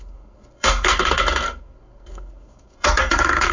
Sound effects > Objects / House appliances
OBJCont-Blue Snowball Microphone, CU Aluminum Can, Drop Nicholas Judy TDC
An aluminum can being dropped.